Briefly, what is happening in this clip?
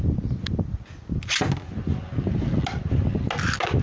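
Metal Fight Beyblade spinning tops whirring around a plastic stadium and clashing, with many sharp clacks as they strike each other and the stadium wall, coming in quick clusters over a constant low rattle.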